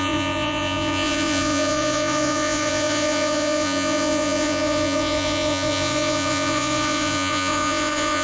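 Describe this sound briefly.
Woodworking power tool motor running with a steady high whine over a lower hum.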